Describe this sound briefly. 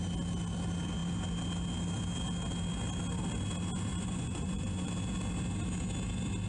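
A McDonnell Douglas MD-82's rear-mounted JT8D turbofan engines running steadily, heard from inside the cabin on the runway before takeoff. Two low hums sit under a thin high whine and a hiss.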